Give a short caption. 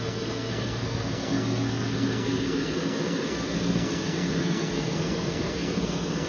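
Car engine idling steadily.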